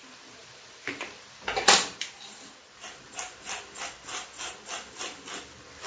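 A single knock about two seconds in, then a twist pepper mill grinding black peppercorns: an even, rhythmic rasping of about three strokes a second.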